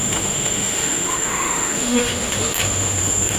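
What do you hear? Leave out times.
Insects calling in the background, a steady unbroken high-pitched drone, with scattered light clicks over it.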